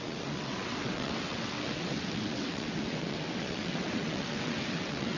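Steady rushing noise of wind and breaking surf along the shore, with no distinct events.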